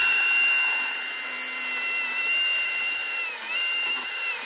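Milwaukee M18 Fuel Hatchet 8-inch cordless pruning saw running with a steady high-pitched whine as its chain cuts through a log. The pitch dips briefly twice near the end.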